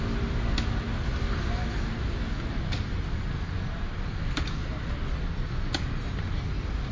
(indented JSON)
{
  "title": "東山街, East Dist., Hsinchu City - playing chess",
  "date": "2017-10-06 17:38:00",
  "description": "A lot of people playing chess, in the park, traffic sound, Binaural recordings, Sony PCM D100+ Soundman OKM II",
  "latitude": "24.80",
  "longitude": "120.98",
  "altitude": "36",
  "timezone": "Asia/Taipei"
}